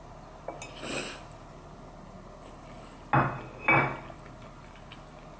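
Two sharp clinks of tableware at the meal, about half a second apart, each ringing briefly, with a short airy rush about half a second in.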